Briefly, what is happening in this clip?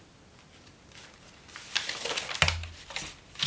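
A strip of elephant hide paper handled and folded by hand: small crinkles and crackles.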